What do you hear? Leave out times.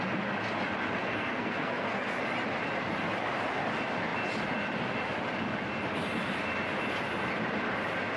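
Double-stack intermodal freight train rolling past.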